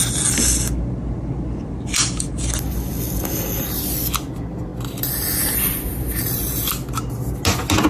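Sharp clicks of a long-necked candle lighter being worked to light jar candles, the loudest about two seconds in and a quick cluster near the end, with a soft hiss between.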